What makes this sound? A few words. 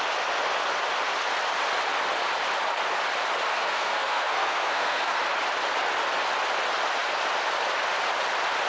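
waterfall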